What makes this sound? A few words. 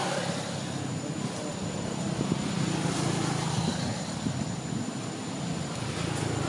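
engine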